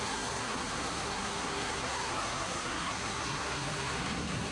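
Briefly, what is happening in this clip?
Harley-Davidson Breakout's V-twin running at highway cruising speed through a Jekill & Hyde valve-controlled exhaust, with the exhaust valve set from fully open to closed, over steady wind and road noise.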